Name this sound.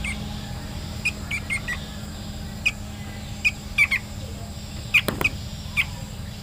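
bulbul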